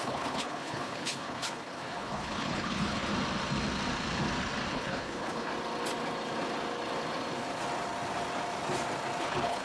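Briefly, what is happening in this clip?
Steady din of workshop machinery running.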